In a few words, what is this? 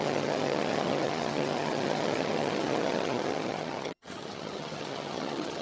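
river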